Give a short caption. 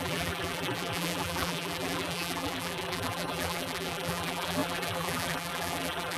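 Waterfall water pouring and splashing, a loud, steady rush of flowing water.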